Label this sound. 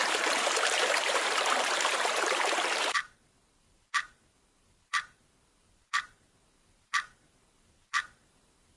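river, wristwatch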